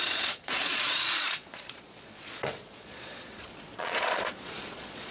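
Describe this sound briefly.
Ryobi cordless drill running in several short bursts with a rising whine, boring in at an angle to fasten the wooden legs of a 2x2 frame, with clicks of handling between bursts.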